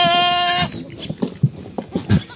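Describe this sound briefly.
Herd of Korean black goats bleating.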